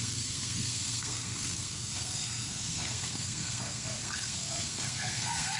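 Wooden sled drawn by a carabao sliding over wet grass, a steady rustling scrape with a few faint knocks, over a constant low hum.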